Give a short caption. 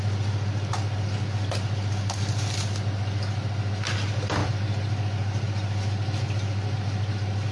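A steady low machine hum throughout, with a few short crackles of plastic cling film being pressed and smoothed over a glass dish.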